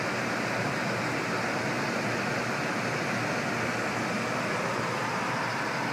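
Aquarium equipment running with a steady, even rushing hiss, like water flowing through a filter.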